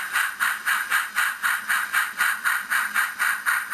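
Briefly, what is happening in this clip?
H0n3 model steam locomotive's sound decoder chuffing through its small speaker, each chuff a short hiss.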